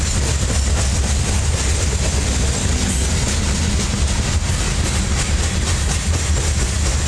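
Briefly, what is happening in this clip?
Covered hopper cars of a freight corn train rolling past: a steady low rumble of steel wheels on the rails.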